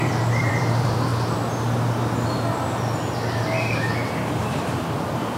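Woodland ambience: a steady low hum with faint, scattered calls of small birds, a few short chirps now and then.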